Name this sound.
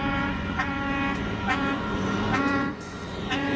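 train horn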